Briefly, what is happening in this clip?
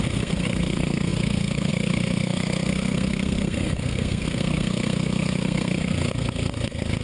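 Racing go-kart engine heard from on board, running hard and steady at speed.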